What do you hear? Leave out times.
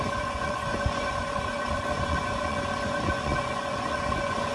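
A belt-driven grinding wheel on a lathe grinding the friction face of a spinning truck flywheel: a steady grinding hiss over several steady whining tones from the lathe and grinder.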